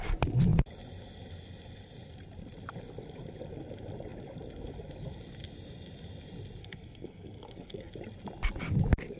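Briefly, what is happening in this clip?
Underwater sound through a camera's waterproof housing.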